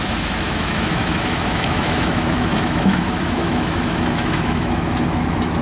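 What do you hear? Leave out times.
An engine running steadily.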